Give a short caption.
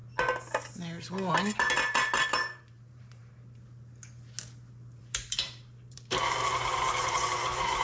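A spatula scrapes and clatters against a steel mixing bowl.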